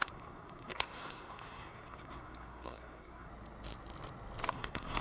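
Camera handling noise inside a moving car's cabin: sharp knocks at the start and about a second in, then a cluster of rustling and bumping near the end, over steady low road noise.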